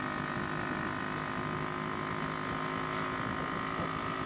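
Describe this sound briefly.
Tuk-tuk's small engine running steadily as it drives along, with road noise.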